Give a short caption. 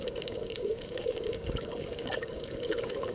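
Water moving around a camera held underwater: a steady watery wash with many small clicks and crackles scattered through it.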